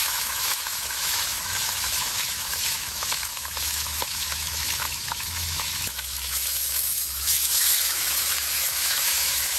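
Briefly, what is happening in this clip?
Hot oil sizzling in a wok over an open fire.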